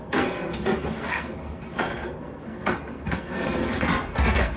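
Metal baking sheet being slid into an oven: a series of clanks and scrapes against the oven rack, with the loudest thump near the end.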